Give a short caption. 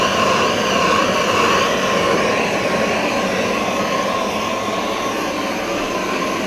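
Hand-held MAP gas torch burning with a steady hissing roar as it is swept over freshly poured epoxy resin to pop the air bubbles.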